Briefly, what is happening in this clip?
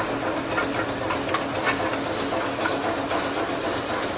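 Sandwich biscuit machine running: a steady mechanical hum with repeated clicking and clatter from its moving parts.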